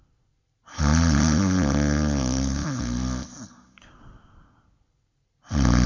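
Loud snoring: two long, low, rasping snores, each about two and a half seconds, a couple of seconds apart.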